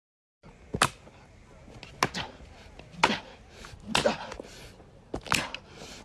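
A series of sharp knocks or taps, roughly one a second, over a faint background hiss.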